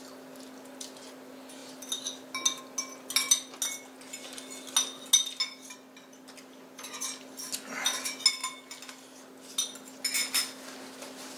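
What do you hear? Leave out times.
Metal forks and spoons clinking and scraping against ceramic plates and bowls during a meal, in irregular clusters of sharp clinks that ring briefly. A faint steady hum runs underneath.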